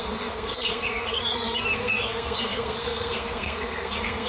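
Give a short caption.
A honeybee swarm in flight: a dense, steady hum of thousands of bees in the air as part of the colony leaves with the old queen to find a new home.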